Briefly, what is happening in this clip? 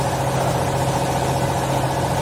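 Vertical hydraulic baler's electric motor and hydraulic pump running through a pressing stroke on a bale of used clothing, as a steady hum.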